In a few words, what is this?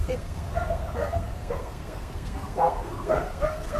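dog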